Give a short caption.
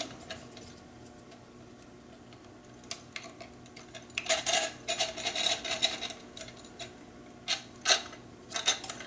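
Metal loop elements and loose screw hardware of a GE 24792 attic antenna clinking and rattling as the parts are handled and fitted together. Several short bursts of clinking, with single clicks between them.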